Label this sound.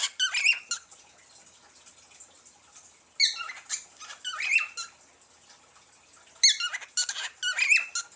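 parrot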